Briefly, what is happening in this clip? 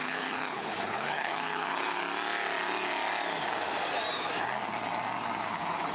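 Mega truck's engine revving hard, its pitch climbing and dropping several times as the truck powers and slides through the mud.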